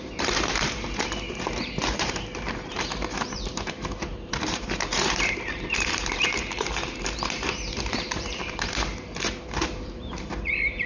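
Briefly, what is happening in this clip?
Sheet of sandwich wrapping paper rustling and crinkling as it is folded, creased and opened out by hand.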